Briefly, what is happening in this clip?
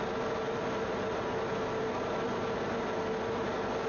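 Steady, loud hum and whir of a series 461 electric locomotive's machine room, with its cooling fan motors running.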